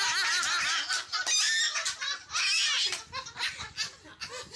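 Loud laughter, a quick run of high-pitched 'ha-ha' pulses, strongest in the first couple of seconds and fading toward the end.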